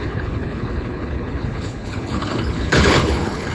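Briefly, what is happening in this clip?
Automated side-loader garbage truck at work: the diesel engine runs and revs, with a whine that rises and falls as the hydraulic arm lifts and lowers, and several sharp bangs as carts are dumped and set down.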